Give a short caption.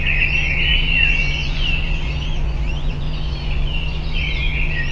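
Northern goshawk nestlings, two days old, cheeping in quick high-pitched bouts as they beg while being fed, over a steady low hum.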